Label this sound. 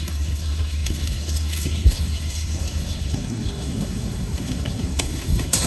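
campfire embers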